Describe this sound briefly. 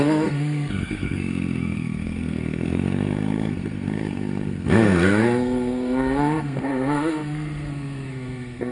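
Triumph Street Triple 675's three-cylinder engine heard from across the lot, rising and falling as the bike rides around, with several sharp revs that go with wheelie attempts.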